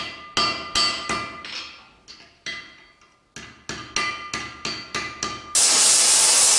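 Hand hammer striking red-hot low-carbon steel on an anvil in a steady rhythm of about three blows a second, each blow ringing. The blows fade out about two and a half seconds in, pause briefly, then resume. Near the end comes a loud, steady hiss of about two seconds from the welding torch's flame.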